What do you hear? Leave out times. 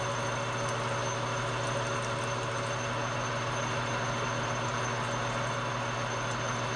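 Metal lathe running steadily at speed while a twist drill in the tailstock chuck bores into the spinning workpiece, drilling the hole for a 1/8 pipe tap.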